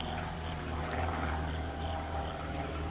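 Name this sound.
engine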